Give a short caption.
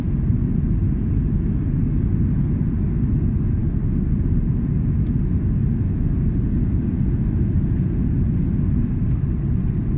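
Airbus A330 cabin noise during descent, heard from a window seat over the wing: engine and airflow noise as a deep, steady rumble that holds level throughout.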